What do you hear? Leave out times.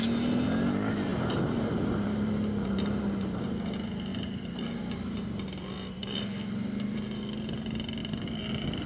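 Dirt bike engine running steadily, heard from on board, revving up with rising pitch a few times.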